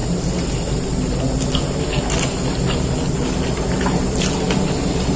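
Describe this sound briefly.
Close-up eating sounds: chewing and soft mouth clicks, with a few sharper ticks as fingers squeeze and gather rice on a banana leaf laid over paper. Underneath runs a steady low hum and a faint high whine.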